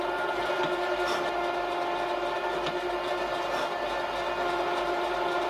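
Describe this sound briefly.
Milling machine spindle motor spinning up.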